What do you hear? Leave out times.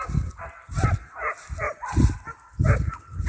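Hare hounds giving tongue on a hare's trail: many short, high baying yelps in quick succession from more than one dog. Low buffeting on the microphone underneath.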